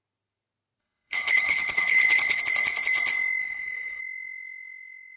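Bicycle bell rung rapidly, about ten strikes a second for two seconds, starting about a second in. A single clear, high ring then fades out slowly.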